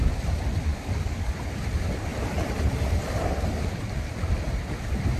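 Small sea waves washing steadily over shore rocks in shallow water, with wind buffeting the microphone.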